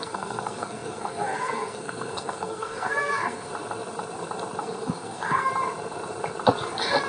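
Baby macaque giving short, high, rising-and-falling calls, about five of them spaced a second or two apart.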